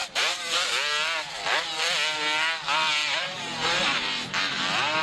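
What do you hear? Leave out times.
500cc motocross bike engine running hard at high revs up a steep dirt slope.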